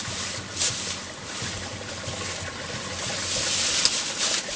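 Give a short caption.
River water rushing and splashing: a loud steady hiss with frequent short splashes.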